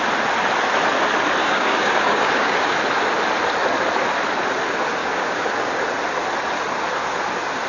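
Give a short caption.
Rocky mountain stream rushing over stones: a steady rush of running water.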